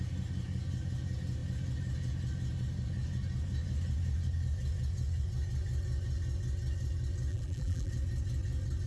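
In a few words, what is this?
truck engine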